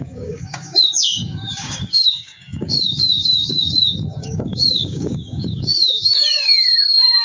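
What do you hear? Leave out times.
Shrill whistling as the pigeons are driven up.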